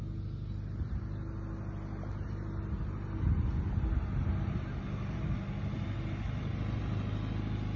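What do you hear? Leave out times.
A tractor engine running steadily at an even speed, a low hum that holds one pitch.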